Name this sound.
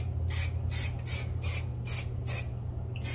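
spray paint can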